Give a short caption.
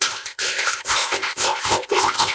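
Raw eggs beaten fast with a utensil in a stainless-steel pot.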